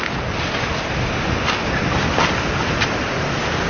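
Wind rumbling on the microphone over the steady wash of surf breaking on rocks below a sea cliff, with a few faint clicks.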